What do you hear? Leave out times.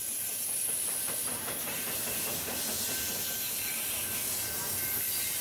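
Double-stack intermodal container cars rolling past at close range: a steady rumble of steel wheels on rail with a thin, high wheel squeal held over it.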